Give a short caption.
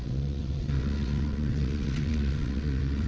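Diesel engine of farm machinery running steadily at a constant speed.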